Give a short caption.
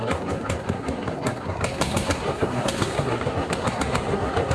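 Small boat's engine running steadily, its strokes heard as a fast, even beat.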